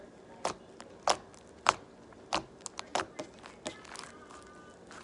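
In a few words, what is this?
slime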